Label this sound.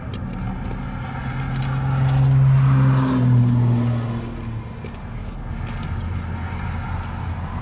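car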